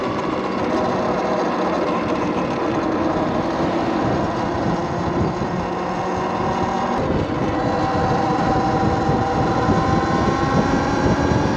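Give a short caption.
Talaria Sting TL4000 electric motorbike under way.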